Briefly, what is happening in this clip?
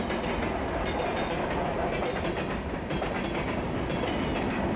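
Freight train of boxcars and tank cars rolling past, its wheels clattering over the rail joints with a steady rumble.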